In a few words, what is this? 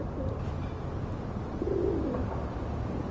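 pigeon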